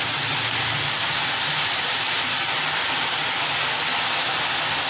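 Freshly pressed besan (chickpea-flour) sev strands deep-frying in hot oil in a pan: a steady, even sizzle of bubbling oil.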